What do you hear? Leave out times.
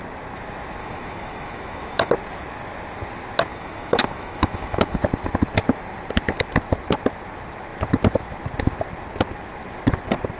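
Computer keyboard typing and mouse clicks.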